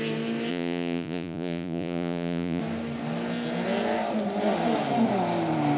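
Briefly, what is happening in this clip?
Suzuki Swift racing car engine revving hard.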